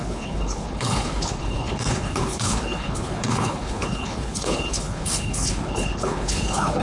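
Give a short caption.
A basketball bouncing on a concrete court in play.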